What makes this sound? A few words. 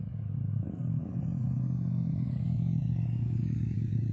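motorcycle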